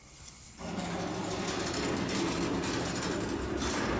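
Passenger lift's automatic sliding doors closing. About a second in, the door drive starts with a steady mechanical noise and a low hum, and it ends near the end in a loud bang as the doors shut.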